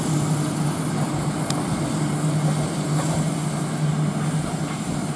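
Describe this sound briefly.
Chōshi Electric Railway electric train running with a steady low hum that slowly fades as it pulls away.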